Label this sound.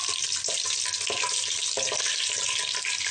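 frying food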